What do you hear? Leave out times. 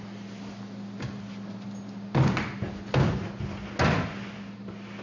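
Thumps of wooden OSB table boards being shoved and knocked into place to enlarge a worktable.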